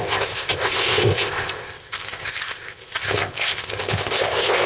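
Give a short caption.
Scattered light knocks, clinks and scrapes from a pile of lumber, metal sheeting and plastic pipe as it is disturbed.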